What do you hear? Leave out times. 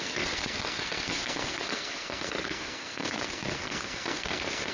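Fireworks display: a dense, unbroken barrage of aerial shells and fountains going off, with rapid overlapping bangs and crackling throughout.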